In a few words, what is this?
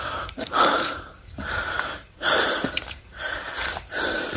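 breathing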